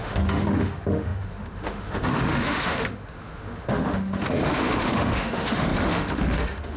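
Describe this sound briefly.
Scrap metal clanking and banging in irregular knocks as pieces are handled and moved about in a pickup truck's steel bed, with boots stepping on the bed floor.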